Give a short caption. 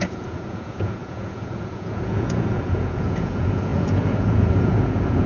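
Car running, heard from inside the cabin as it pulls out and drives off.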